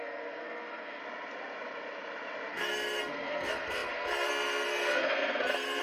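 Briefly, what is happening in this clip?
Log-laden truck coming closer on a dirt road, its engine and road noise growing louder.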